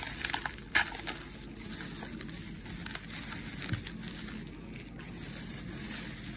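Foil booster-pack wrapper crinkling and crackling as a stack of Magic: The Gathering cards is worked out of it, with a sharp crackle about half a second in.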